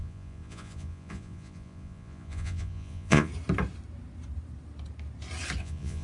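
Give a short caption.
Pencil scratching across a wooden board as lines are marked against a steel rule, with a few sharp knocks of the rule being set down and shifted on the wood.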